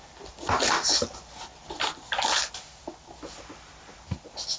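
Paper pages of a book being turned: two short rustles, the first starting with a sharp tap, followed by a few faint ticks.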